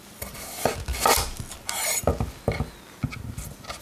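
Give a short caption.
Chef's knife cutting new potatoes in half on a wooden cutting board: a string of sharp knocks as the blade goes through and strikes the board.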